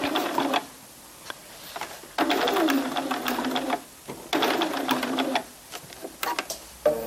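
Bernina 570 QE computerised sewing machine stitching in about four short stop-start bursts, speeding up and slowing down within each, as the binding is eased through under the foot.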